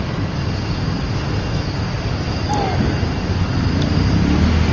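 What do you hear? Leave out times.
Outdoor ambience.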